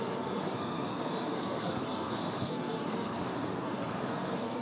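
Night insect ambience of crickets: a single steady, high-pitched trill over a faint hiss.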